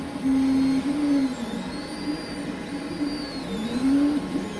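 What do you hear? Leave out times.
Creality CR-X 3D printer running a print.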